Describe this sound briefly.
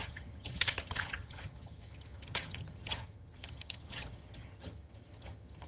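Crinkling and crumpling of something being handled, in irregular bursts of sharp crackles.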